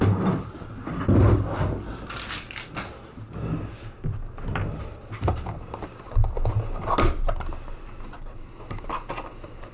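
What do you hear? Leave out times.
A cardboard trading-card hanger box, a 2020 Panini Mosaic Football hanger, being opened by hand, with scattered scraping, clicking and tearing of the cardboard and the wrapper around the cards.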